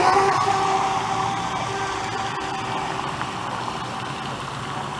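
Brushless electric motor of a Voltanex Vector S RC boat whining as it throttles up and runs away across the water: a quick rising whine, then a steady high tone that slowly fades as the boat gets farther off.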